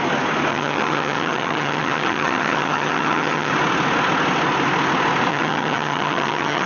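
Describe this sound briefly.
Fire department heavy rescue truck's diesel engine running at idle, a steady even drone.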